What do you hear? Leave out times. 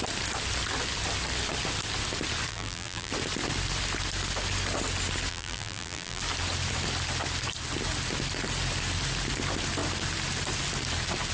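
Steady rain falling, with many separate drops striking a surface, and a few louder single drops standing out here and there.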